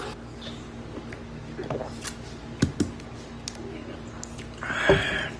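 Close-up eating sounds: scattered wet mouth smacks and chewing as roast chicken is torn apart by hand and eaten, with a drink from a plastic bottle. About five seconds in comes a louder breathy noise lasting under a second.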